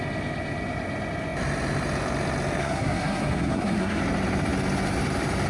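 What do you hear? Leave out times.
Solis compact tractor engine running under load, driving a rear-mounted flail mower through grass.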